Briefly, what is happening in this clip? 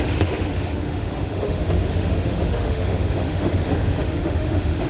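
Norfolk Southern coal train's hopper cars rolling steadily past, a continuous noise of steel wheels running on the rails.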